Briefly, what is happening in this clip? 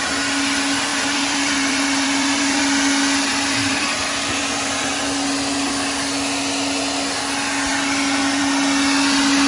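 Hand-held hair dryer running steadily, a whirring blow with a steady motor hum, aimed at ice on a frozen-over freezer defrost drain to melt it open.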